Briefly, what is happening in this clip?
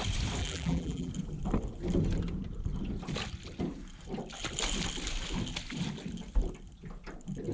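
Hooked blue catfish splashing and thrashing at the water's surface beside a boat.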